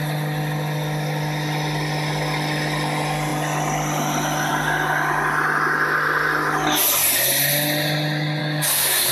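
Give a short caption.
Wood hammer mill running with a steady, loud hum.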